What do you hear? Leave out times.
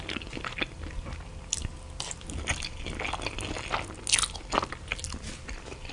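Close-miked eating: crunchy bites of fried horse mackerel fillet and chewing of green spaghetti, with irregular sharp crunches and mouth clicks throughout.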